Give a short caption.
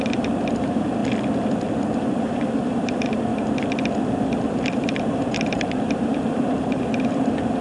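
A car driving: a steady drone of engine and tyres.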